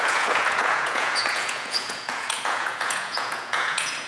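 Table tennis rally: the ball clicks sharply off the bats and table about every half second, each hit with a brief high ring. Applause fades out under the first hits.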